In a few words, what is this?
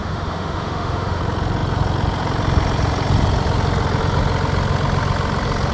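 car engine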